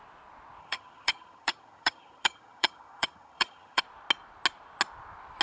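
Metal-on-metal hammer blows driving a foothold trap's metal stake deep into sandy ground. About fifteen steady strikes at roughly two and a half a second begin about half a second in, each with a short metallic ring, with one brief pause near the end.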